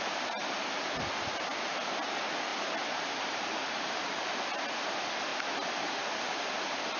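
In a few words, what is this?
creek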